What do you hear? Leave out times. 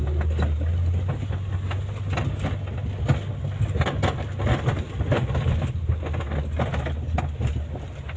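A small vehicle's engine running with a steady low drone as it drives slowly over a bumpy dirt track, with frequent knocks and rattles from the body jolting over the ruts.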